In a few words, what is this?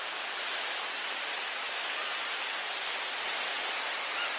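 river rapid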